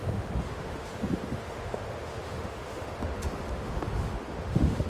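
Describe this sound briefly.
Footsteps on a snow-covered trail, irregular and soft, over a steady low rumble of wind on the microphone.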